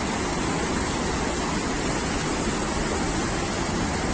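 Floodwater pouring from a dam spillway and churning into white water below it, a loud steady rushing.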